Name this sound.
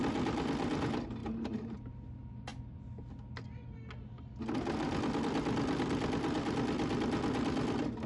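sewing machine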